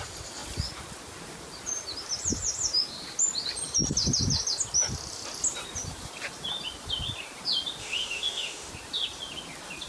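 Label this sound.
swift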